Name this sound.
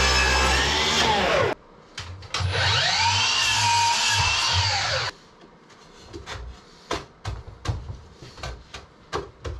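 power tool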